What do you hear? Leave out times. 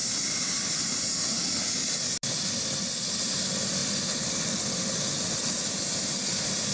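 Bell 407 helicopter's single turboshaft engine running on the ground with the main rotor turning: a steady, loud rush of rotor and turbine noise with a high, even whine over it, broken by a few momentary dropouts.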